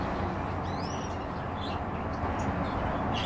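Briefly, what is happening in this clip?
European bee-eaters calling: scattered short rising chirps and a few rolling trills, over a steady background hiss.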